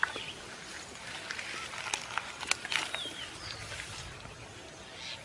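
Scraping and scattered sharp clicks and knocks of digging into a burrow in dry soil by hand and with a bamboo stick. Short bird chirps are heard in the background, one about three seconds in and a few near the end.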